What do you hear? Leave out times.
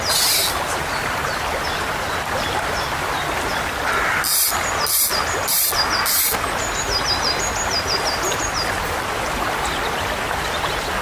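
Fly line swishing through the air on false casts over a steadily flowing river.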